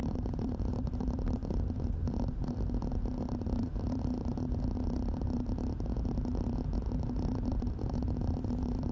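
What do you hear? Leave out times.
Steady cabin noise of a car driving along: tyre and engine noise with a constant low hum.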